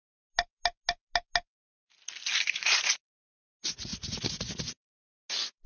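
Sharp wooden clicks and taps, a quick run of five about four a second, then short hissing squirts of glue from a bottle into a hole in a wooden dowel, and three more clicks near the end as the glued dowel pieces are fitted together.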